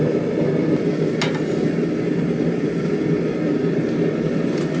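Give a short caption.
Cross-peen hammer striking a steel knife blank on an anvil to flatten it, in quick runs of blows with single strikes between. Under it runs a steady low roar from the lit forge.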